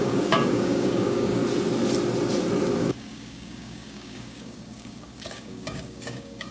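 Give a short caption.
Japchae noodles and rice sizzling in a frying pan while a wooden spatula stirs and scrapes them, with a steady hum underneath.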